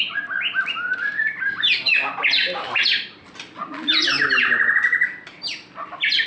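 White-rumped shama singing: a run of varied whistled phrases with sweeping glides, a fast even trill about halfway, and harsh rasping notes mixed in.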